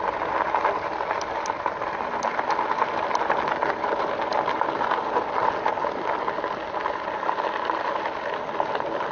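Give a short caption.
A 2018 RadRover electric fat-tire bike riding over a gravel road: a steady crunch from the tires, with small ticks and rattles from the bike.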